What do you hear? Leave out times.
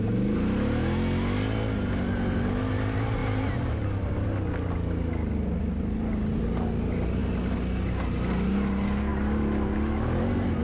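Can-Am Renegade 800X ATV's V-twin engine running hard under throttle.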